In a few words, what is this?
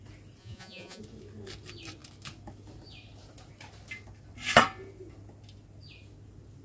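pigeon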